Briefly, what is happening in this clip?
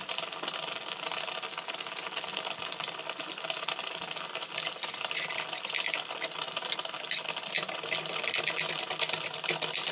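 Mixed vegetables sizzling in a frying pan next to a pot of pasta water at a rolling boil, with chopsticks stirring and scraping in the pan.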